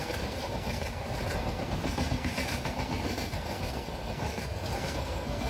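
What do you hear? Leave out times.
LHB passenger coaches of an express train rolling past, their wheels clattering over the rail joints in a steady rapid rhythm.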